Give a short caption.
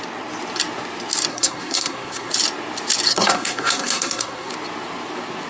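Small metal parts and screws clicking and clattering as a car stereo is taken apart by hand.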